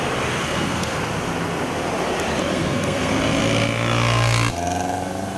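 Street traffic with cars and motorcycles passing. One engine climbs in pitch and grows louder as it passes, then the sound cuts off suddenly about four and a half seconds in, and steadier engine noise follows.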